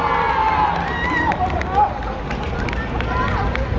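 Children's high voices shouting and cheering together as a goal is celebrated, several at once. Scattered sharp taps follow, with one short, louder knock about halfway through.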